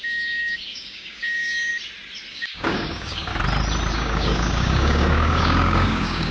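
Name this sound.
beeps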